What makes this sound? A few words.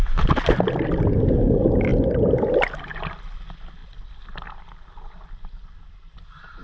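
scuba bubbles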